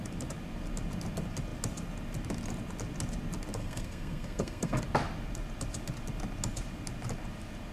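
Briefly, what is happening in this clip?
Typing on a computer keyboard: irregular runs of key clicks.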